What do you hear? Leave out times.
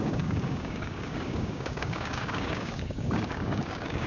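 Mountain bike descending a rough dirt trail at speed: wind rushing over the microphone, with the tyres rumbling over the dirt and the bike clattering over bumps.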